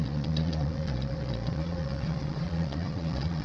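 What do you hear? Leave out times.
Bus engine and road noise heard from inside the moving bus: a steady low drone.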